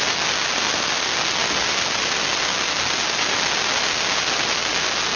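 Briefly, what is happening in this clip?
A steady, even hiss that does not change, with no distinct knocks, voices or other events.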